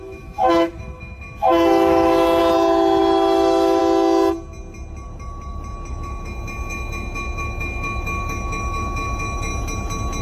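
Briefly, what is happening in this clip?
A GP9R diesel locomotive's air horn sounds the grade-crossing signal: two long blasts, a short one.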